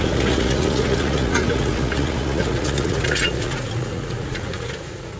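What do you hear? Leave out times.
Massey Ferguson farm tractor's diesel engine running steadily while pulling a disc harrow through field soil.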